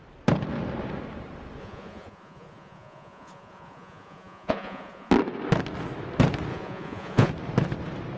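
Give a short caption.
Aerial firework shells bursting.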